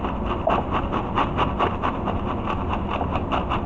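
Light rustling with a quick run of small clicks and taps as loose pieces are tipped and shaken from a plastic baggie into a bucket, with one sharper tick under a second in.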